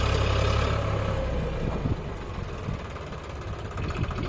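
Tractor's diesel engine running, loud for about a second and a half, then dropping to a quieter, lower running.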